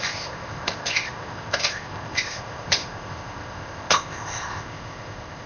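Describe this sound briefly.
A metal spoon stirring tomato sauce in a stainless-steel wok.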